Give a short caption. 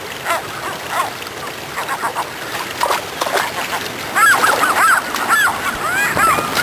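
A flock of gulls calling.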